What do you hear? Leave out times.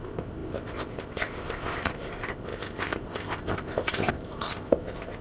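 A person quietly chewing and biting into boneless chicken wings close to the microphone, with a few louder crunching bites.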